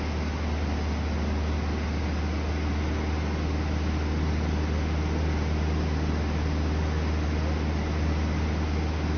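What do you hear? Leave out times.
Cabin noise of a Cessna 152 in flight: its Lycoming O-235 four-cylinder engine and two-blade propeller give a steady, loud drone with a deep low hum, heard from inside the cockpit.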